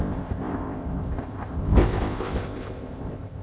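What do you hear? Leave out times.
Thunder with rain.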